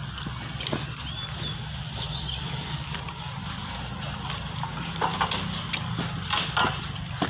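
Steady high-pitched insect buzzing, with a few faint knocks and rustles scattered through it, the loudest about seven seconds in.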